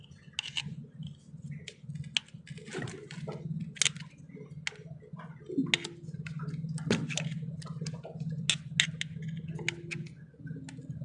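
Irregular metallic clicks, taps and scrapes of a screwdriver working in the plunger barrel bores of a Bosch in-line diesel injection pump, over a steady low hum.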